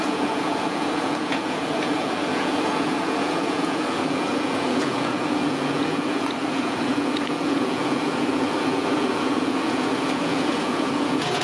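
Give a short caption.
Steady roar of the gas burner and boiling of a big aluminium pot of biryani stock.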